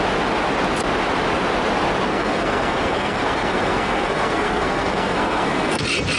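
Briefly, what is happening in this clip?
A steady rushing hiss.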